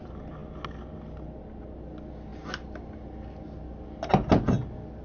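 Handling noises over a steady low hum: a couple of faint clicks, then about four seconds in a quick clatter of three sharp knocks, as hard tools or fittings are moved about.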